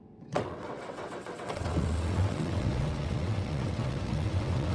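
A sharp knock, then a vehicle engine turns over and catches about a second and a half later, settling into a steady, low, pulsing run.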